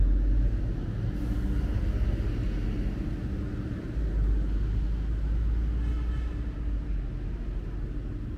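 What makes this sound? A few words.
street traffic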